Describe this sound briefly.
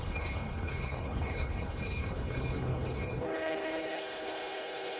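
Multi-chime locomotive air horn sounding the grade-crossing signal, long, long, short, long, as the train approaches the crossing.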